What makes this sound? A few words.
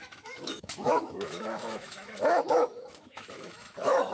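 dog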